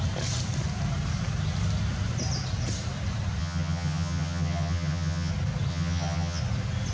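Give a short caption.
Steady low outdoor rumble with a few faint, short high chirps and clicks over it.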